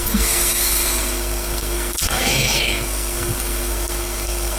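A person breathing close to the microphone over a steady low hum. There is a sniff-like breath about half a second in, then a click a little after two seconds followed by an exhale.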